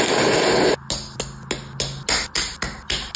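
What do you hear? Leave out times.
Quick-cut kitchen prep sounds: a string of sharp taps and clicks of a wooden spatula in a glass bowl and food set down on a wooden cutting board.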